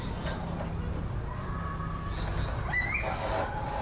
Fuh-Hsing Primary School, Kaohsiung - playing games
next to Primary school, Students are playing games, Standing under a big tree.Sony PCM D50
5 April 2012, 15:14